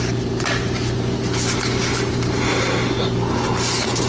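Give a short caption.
1990 Donruss baseball cards being handled and flipped through by hand: scattered soft flicks and rustles of card stock.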